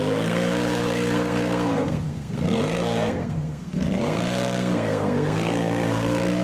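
ATV engine revving hard and held at high revs as its tires churn through deep mud, with two brief throttle lifts about two and three and a half seconds in before it climbs back up.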